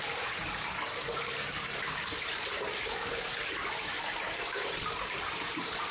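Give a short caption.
Steady trickle of running water, with a few soft clicks from eating rice by hand.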